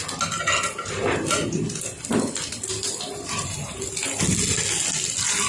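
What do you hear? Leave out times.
Chicken pieces sizzling on a hot flat iron griddle (tawa) with the flame off, with scattered scrapes and clicks of a metal spatula against the griddle and plate as the pieces are lifted off.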